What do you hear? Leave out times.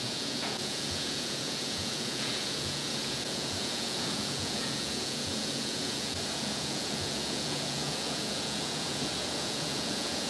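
Steady rushing noise of factory equipment running.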